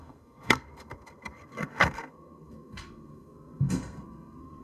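Several sharp knocks and clicks as something bumps the housing of a running centrifugal exhaust fan, the loudest about a second in, at two seconds and near four seconds. The fan's steady hum runs underneath.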